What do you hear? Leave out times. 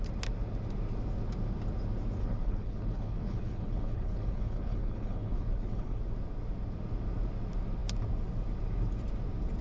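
Car driving on a wet road, heard from inside the cabin: a steady low rumble of tyres and engine, with a few faint ticks.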